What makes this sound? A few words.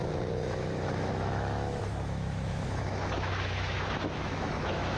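motorcycle engine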